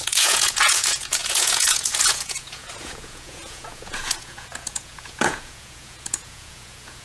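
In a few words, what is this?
card pack wrapper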